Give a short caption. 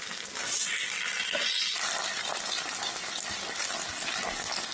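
Spicy baby octopus stir-fry sizzling and crackling in a small black pan as it is stirred with a tiny wooden spatula.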